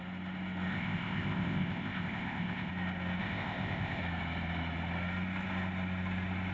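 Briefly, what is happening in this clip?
Kubota DC-70 Plus rice combine harvester at work: its diesel engine runs at a steady pitch under the dense mechanical noise of the cutter and threshing drum.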